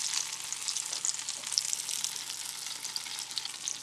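Pork-rind-breaded mozzarella sticks deep-frying in hot oil in a small pan: a steady sizzle full of fine crackles.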